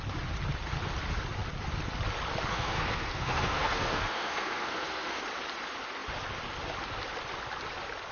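Steady rush of splashing water, like a waterfall pouring into a pool, with a low rumble under it that drops away about three and a half seconds in. It fades out near the end.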